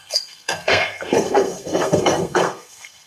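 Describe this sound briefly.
A metal spoon clinking against a frying pan a few times while stirring.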